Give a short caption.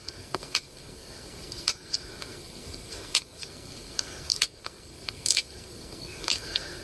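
Flint arrowhead being pressure-flaked with an antler tine.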